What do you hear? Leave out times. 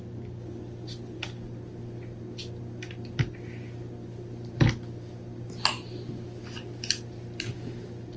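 Kitchen knife trimming overhanging pie crust off the rim of a glass pie dish: irregular clicks and scrapes of the blade against the dish edge, over a steady low hum.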